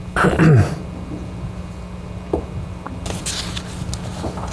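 A quiet meeting room with a short voice sound that falls in pitch about half a second in, then scattered soft rustles and light knocks as someone moves through the seated audience.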